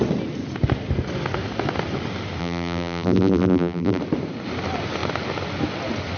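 Aerial fireworks bursting: a loud burst of crackling bangs at the start and another about three seconds in, with scattered single pops between.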